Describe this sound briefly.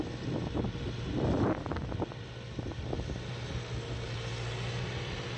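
Valtra C120 tractor's diesel engine running steadily as it pulls a slurry tanker past.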